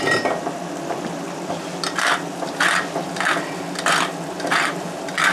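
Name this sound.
pepper mill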